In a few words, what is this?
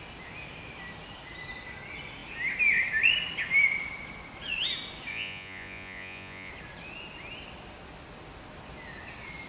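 songbird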